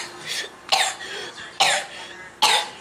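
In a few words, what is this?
cough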